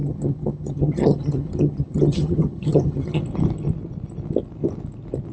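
Irregular clicks, knocks and rattles over a low rumble: a Brompton Electric folding bike jolting along an uneven surface.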